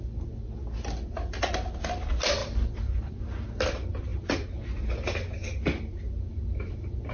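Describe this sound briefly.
Small plastic clicks and rattles of a handheld flashlight being handled and put back together, with batteries and cap being fitted.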